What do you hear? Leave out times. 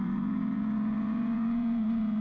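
Honda CB500F parallel-twin engine heard on board while riding.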